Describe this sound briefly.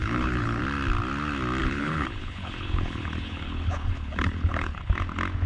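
Honda TRX450ER quad's single-cylinder four-stroke engine being ridden hard, revving up and down over and over, with clattering knocks.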